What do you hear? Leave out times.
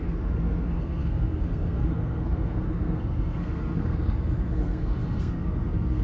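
Steady road noise heard from inside a moving car's cabin: the low rumble of tyres and engine at cruising speed.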